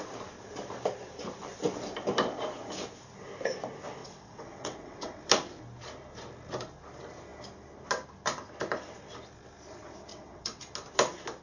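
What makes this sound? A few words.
lathe tool post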